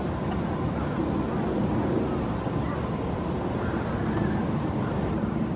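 Steady outdoor background noise, a low rumble, with a few faint, very short high chirps scattered through it. No woodpecker pecking stands out.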